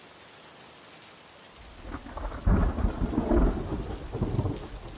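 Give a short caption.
Steady rain with two rolls of thunder.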